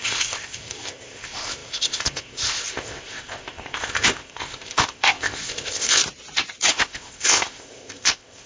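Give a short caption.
Sheets of paper handled close up and torn by hand: crisp rustling and crackling.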